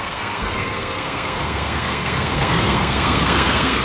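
Ocean surf rolling in and breaking on rocks: a deep rushing swell that builds over a couple of seconds, is loudest about three and a half seconds in, and starts to ease at the end.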